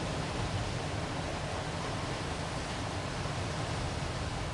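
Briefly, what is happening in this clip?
Ocean surf breaking and washing over rocks.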